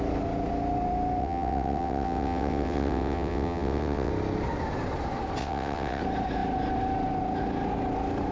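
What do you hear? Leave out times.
Petrol go-kart engine running at full effort under the driver, its pitch climbing as the kart speeds up and dropping back several times as it slows for corners.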